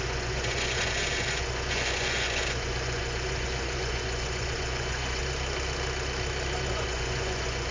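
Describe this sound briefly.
Off-road 4x4's engine heard from inside the cab, running steadily at a low, unchanging speed as the vehicle crawls along a forest track.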